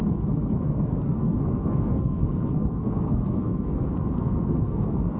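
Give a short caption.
Steady wind rushing over the camera microphone while riding a bicycle, mixed with tyre noise on rough, cracked asphalt, with a faint steady whine underneath.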